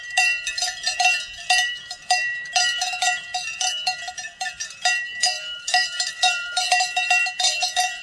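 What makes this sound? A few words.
cowbell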